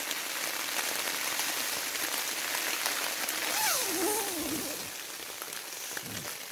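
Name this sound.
rain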